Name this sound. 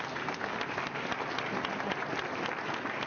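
applause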